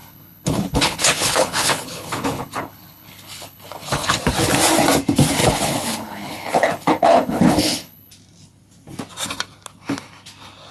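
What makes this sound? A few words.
packaging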